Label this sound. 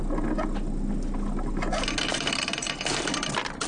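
anchor chain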